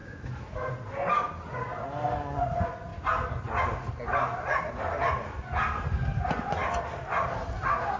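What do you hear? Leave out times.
A Belgian Malinois barking again and again, short sharp barks in quick succession, as it is held back on its leash during bite-work training.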